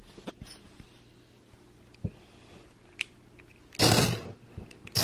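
HexBug Fire Ant robot toy driven by remote, scuttling across a tabletop in two short loud bursts of about half a second each near the end, its small motor whirring and plastic legs clattering. A few faint clicks come before.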